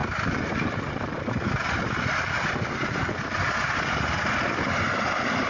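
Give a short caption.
New Holland TS6.120 tractor's turbocharged diesel engine running steadily.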